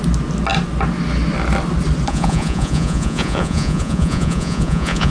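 Screwdriver working the small screws of a Telecaster's output jack plate: faint scattered clicks and scratches, about one a second, over a low steady hum.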